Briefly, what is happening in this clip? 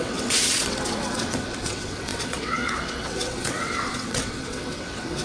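Small-screwdriver work on a netbook screen's metal hinge bracket.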